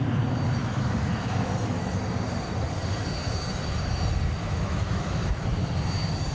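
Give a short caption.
RAF F-35B Lightning II's Pratt & Whitney F135 engine in afterburner on takeoff and climb-out.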